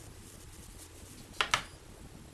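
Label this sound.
remote control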